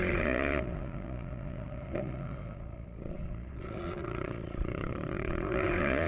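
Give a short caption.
Motocross dirt bike engine heard up close, revving hard in repeated surges as the throttle is opened and closed.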